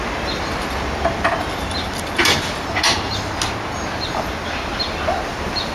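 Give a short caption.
Outdoor rodeo arena ambience: a steady background noise with a few sharp knocks.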